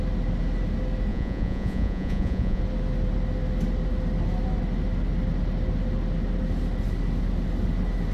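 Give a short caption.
Cabin noise of a moving autonomous city bus: a steady road and drivetrain rumble with a constant whine running under it, and a few faint ticks.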